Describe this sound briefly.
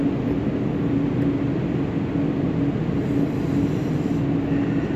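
Steady mechanical drone with a constant low hum tone under an even rushing noise, unchanging throughout.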